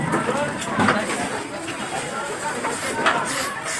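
Indistinct voices of several onlookers talking and calling out, without clear words.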